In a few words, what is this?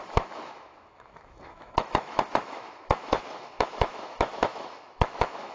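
pistol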